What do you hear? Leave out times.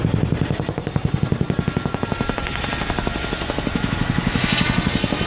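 RAF CH-47 Chinook tandem-rotor helicopter flying a display overhead, its rotor blades beating in fast, rhythmic pulses.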